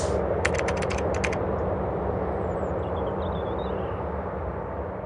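Steady jet-aircraft engine rumble, slowly fading out, with a brief whoosh at the start and a quick run of sharp clicks about half a second in.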